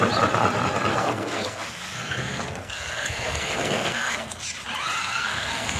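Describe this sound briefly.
Small RC rock crawler's electric motor and gearbox whining, the pitch rising and falling with the throttle, with scattered clicks from the wheels and the towed trailer rolling on concrete.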